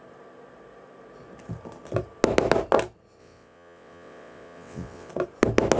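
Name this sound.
mallet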